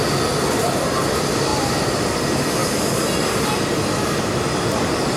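Steady hiss of escaping steam from NSW 59-class steam locomotive 5917 standing at the platform, with no chuffing beat.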